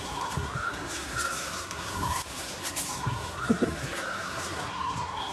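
A siren wailing in two slow rise-and-fall cycles, each climbing and then sliding back down over about three seconds. Low thumps sound now and then beneath it.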